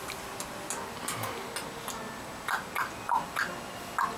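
Light, irregular taps and knocks of small hands handling things on a tabletop: a few faint ones, then about seven sharper ones in the second half.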